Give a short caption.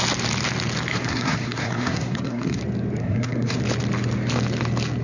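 Plastic-wrapped packs crinkling as they are handled and pulled from a store shelf.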